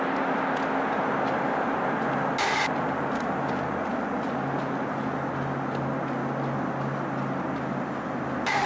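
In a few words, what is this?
vehicle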